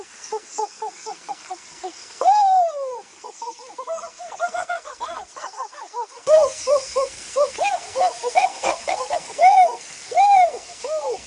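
Many short hooting calls overlapping in quick succession, with a few longer calls that rise and fall in pitch, about two and a half seconds in and twice near the end.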